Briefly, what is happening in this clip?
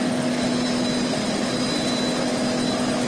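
Automatic UV roller coating machine and its belt conveyor running: a steady mechanical whir and hiss carrying a constant low hum and a fainter high whine.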